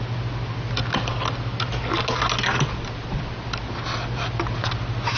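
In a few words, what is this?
handling noise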